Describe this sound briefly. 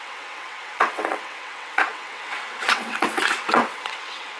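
Plastic lipstick tubes and their small cardboard boxes being handled and set down on a table: a few light clicks and knocks.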